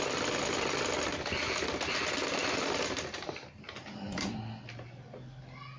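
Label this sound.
sewing machine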